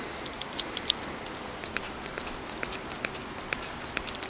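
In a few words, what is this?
knife reamer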